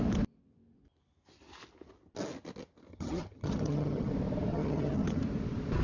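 Rustling and scraping of items being handled in a scooter's underseat storage compartment during a quiet stretch, then a steady low rumble from the Honda Forza 250's engine that grows louder near the end.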